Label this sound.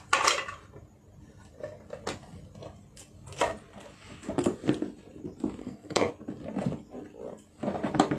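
jewellery handling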